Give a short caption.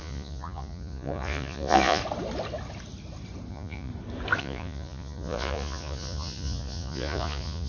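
Bubbles from scuba divers exhaling through their regulators, heard under the water as irregular short bubbling bursts over a low steady hum.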